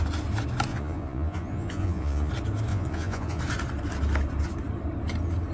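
Small cardboard cartons and paper being handled and slid into a cardboard box: light rustling, with scattered soft taps and clicks over a low steady hum.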